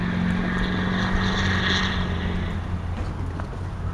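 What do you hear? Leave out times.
An engine running steadily as it passes by.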